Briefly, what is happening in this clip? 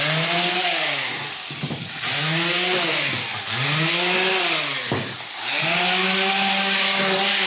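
Electric random orbit sander sanding the fresh-cut edges of softwood table frames, running in stretches with short breaks between, its motor pitch rising and falling with each pass.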